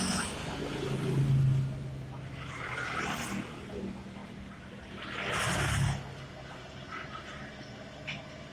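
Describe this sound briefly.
Motor vehicles passing by, each swelling and fading.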